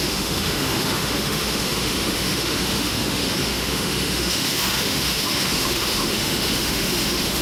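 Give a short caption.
Chicken curry simmering in a frying pan with a steady crackling bubble, broken a few times by short scrapes of a metal spoon against the pan as chicken pieces are lifted out.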